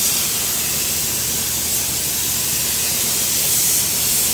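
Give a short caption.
Gravity-feed paint spray gun spraying clear coat, with the hiss of compressed air through the nozzle.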